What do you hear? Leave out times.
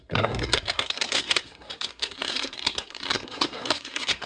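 Plastic wrapper of a Select basketball-card hanger pack crinkling and tearing as it is opened by hand, in irregular bursts with sharp crackles.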